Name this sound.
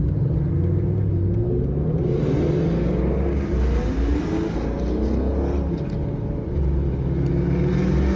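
car engine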